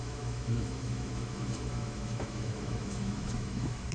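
Electric stand fan running with a steady low hum, with a few faint clicks of a fork against a plate.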